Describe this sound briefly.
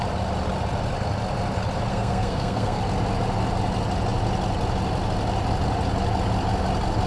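Freshly rebuilt Ford 351 Windsor V8 idling steadily, its SPOUT connector unplugged so the base ignition timing can be checked, with the distributor just advanced to about 10 degrees.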